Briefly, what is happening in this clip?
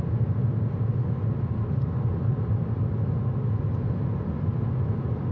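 Steady low rumble of a car in motion, heard from inside the cabin: tyre, wind and engine noise at motorway speed.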